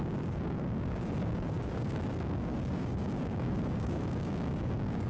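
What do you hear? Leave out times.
Loud, steady rush of wind buffeting the microphone, mixed with engine and water noise, aboard a boat running at high speed over open water.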